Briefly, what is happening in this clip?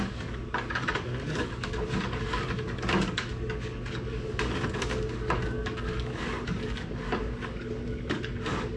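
Copper tubing clinking, knocking and scraping against a plastic pail as it is worked into coils inside it, in many irregular taps. A steady low electrical hum runs underneath.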